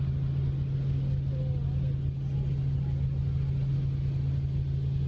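Helicopter in flight, heard from inside the cabin: a loud, steady drone of engine and rotor with a constant low hum and a pulsing rumble beneath it.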